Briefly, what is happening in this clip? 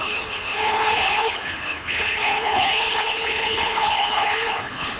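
Small nitro engine of an HPI Savage 25 1:8 RC monster truck, revving up and down in a high-pitched whine as the truck drives. The pitch wavers constantly.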